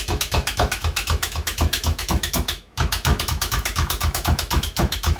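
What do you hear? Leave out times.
Handheld blade meat tenderizer pushed down again and again through a raw chicken breast onto a cutting board.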